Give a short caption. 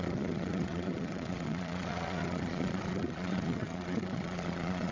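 Case Model C tractor's four-cylinder engine running steadily under load while pulling a plough through sticky soil.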